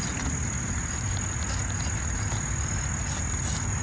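Steady high-pitched insect trill, with faint scattered scrapes and clicks of a hatchet blade working along a small piece of wood.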